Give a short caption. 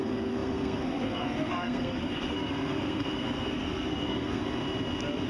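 A fire engine's Cummins ISL9 diesel runs steadily at pumping speed, about 1,400 rpm, while the pump drafts, and water rushes out of a 2-1/2-inch hose monster flow-test device. Indistinct voices come and go over it.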